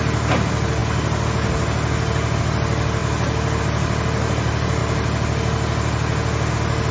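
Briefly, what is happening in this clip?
Portable car baler's hydraulic power unit running steadily, a constant low drone with a steady hum, while its grapple crane works.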